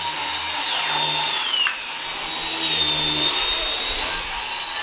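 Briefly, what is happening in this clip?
Makita corded circular saw cutting into the plywood subfloor.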